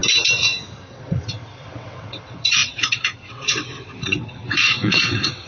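Steel bracket and bolt hardware clinking against the steel frame of a bag rack as it is fitted by hand: several short metallic clinks, each ringing briefly.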